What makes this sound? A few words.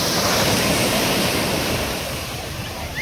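ocean wave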